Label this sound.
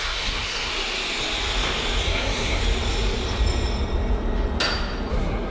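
power tool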